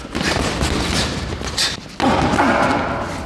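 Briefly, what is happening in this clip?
Boxing gloves landing during light sparring.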